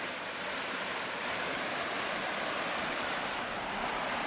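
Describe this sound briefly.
Small stream water cascading over rocks and a low stone weir into pools, a steady splashing rush.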